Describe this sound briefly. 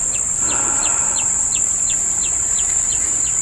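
Steady high-pitched drone of insects in riverside vegetation.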